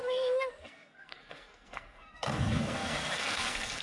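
A person plunging into the sea after jumping from a rock ledge: a sudden loud splash about two and a half seconds in, its noise carrying on for over a second. A short held call from a voice comes at the start.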